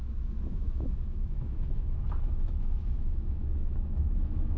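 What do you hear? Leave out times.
Cabin sound of an Audi RS3 driving on a dirt road: a steady heavy rumble of tyres and road with the turbocharged five-cylinder engine underneath, and a few sharp ticks along the way.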